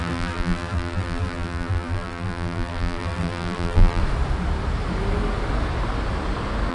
Brussels, Rue du Bailly / Parvis de la Trinité.
Bells, birds, trams and unfortunately too many cars.
Ixelles, Belgium, 13 May 2011